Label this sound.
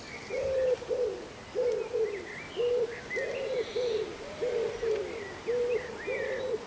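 hand drill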